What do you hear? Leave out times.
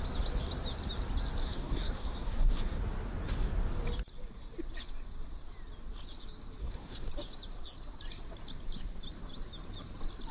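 Outdoor ambience of birds chirping and singing over a steady high-pitched buzz, with a few small clicks and knocks.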